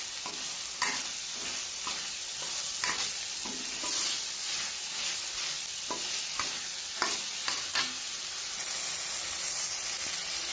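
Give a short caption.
Soaked soya chunks frying in oil and masala in a stainless-steel pan, with a steady sizzle. A steel spatula stirs them, scraping and clinking against the pan at irregular moments.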